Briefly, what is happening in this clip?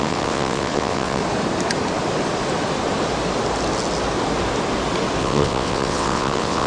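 Shallow, fast-flowing stream rushing steadily over stones in a riffle.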